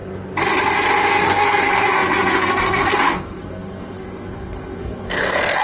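A bare high-speed table fan motor runs with a loud rattling buzz for under three seconds, cutting off sharply, then runs again briefly near the end. The noise comes from dry shaft bushes that have lost their oil.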